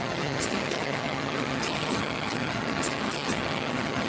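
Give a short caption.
INT-20 side seal shrink-wrapping machine running: a steady mechanical clatter of conveyors and sealer, broken by frequent sharp clicks and knocks.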